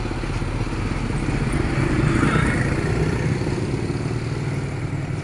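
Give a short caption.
Truck engine running as the truck pulls away down the road, with motorcycles riding alongside.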